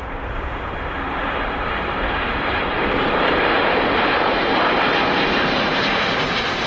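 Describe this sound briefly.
Boeing 777-346 airliner on final approach, its jet engine noise swelling as it passes low overhead.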